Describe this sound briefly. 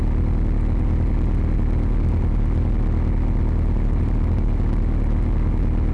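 Kawasaki Z750S inline-four engine idling steadily, heard through the camera mounted on the bike as a heavy, unchanging low rumble.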